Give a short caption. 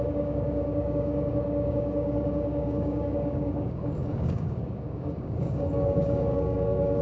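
MAN SL202 CNG city bus running on the road, heard from on board: a steady engine and drivetrain drone.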